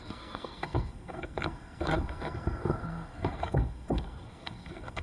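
Scattered sharp knocks and light scraping of a drill bit and a flattened metal bottle cap against a wooden workbench as the bit is set on the cap, with four louder knocks spread through.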